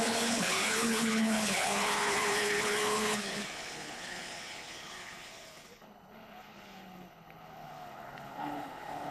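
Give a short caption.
Small open single-seater race car's engine revving hard through the gears as it climbs, the pitch rising and dropping back at each shift, in two long stretches of full throttle.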